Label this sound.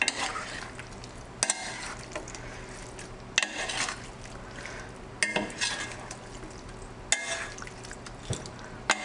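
spoon in pan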